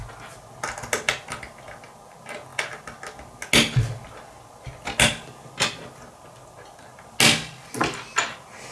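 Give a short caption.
K'nex plastic rods and connectors being snapped together and set down by hand on a wooden surface.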